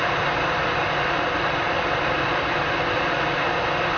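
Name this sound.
server fans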